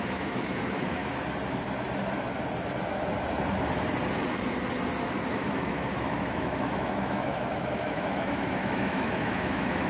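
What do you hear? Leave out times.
Dyson ball upright vacuum cleaner running on plush carpet.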